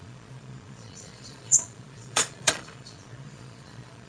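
Three sharp knocks, the last two close together, as a candy apple is turned in a stainless steel pot of hot sugar syrup and strikes the pot, over a steady low hum.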